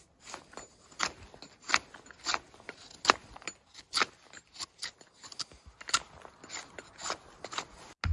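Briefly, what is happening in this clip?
Hatchet striking a wooden stake in quick bursts of sharp blows, chopping it to a point.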